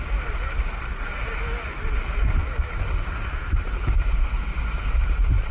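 Fishing boat running on open sea: a steady engine drone with water rushing past the hull and wind rumbling on the microphone, broken by several dull low thumps in the second half.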